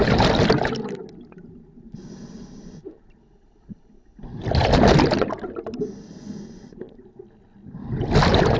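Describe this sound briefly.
Scuba diver breathing through a demand regulator underwater.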